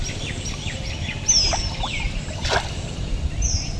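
Water sloshing and splashing around a man wading and handling a bamboo fish trap, with a few sharp splashes or knocks. Over it a bird gives a short, high, falling call about every two seconds.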